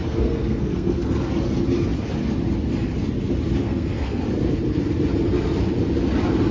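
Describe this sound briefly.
Freight train cars rolling past at close range: a steady, unbroken rumble of steel wheels on the rails.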